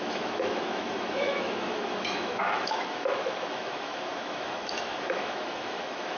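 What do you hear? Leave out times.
Spoonfuls of milk poured into a saucepan of hot butter-and-cocoa frosting base.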